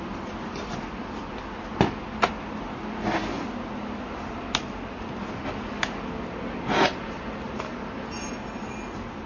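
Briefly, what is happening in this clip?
Hard plastic snap-on shell case being pressed onto the bottom of a 13-inch MacBook Pro: a handful of sharp plastic clicks and snaps spread through.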